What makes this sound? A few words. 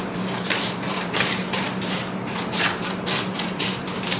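scissors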